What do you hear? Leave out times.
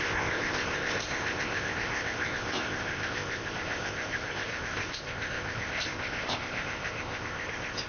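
Engine-driven band sawmill running steadily while a large log slab is fed through the blade.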